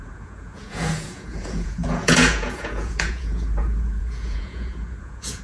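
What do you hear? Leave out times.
Handling sounds on a sheet of paper: a few rustles and two sharp clicks as a pencil is put down and a felt-tip marker taken up.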